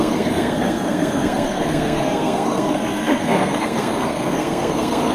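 Handheld gas kitchen torch burning with a steady hiss as its blue flame is played over green peppers to char their skins.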